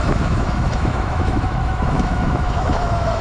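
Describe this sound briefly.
Electric motor of an e-bike or electric skateboard whining as it speeds up, holding a steady pitch while cruising.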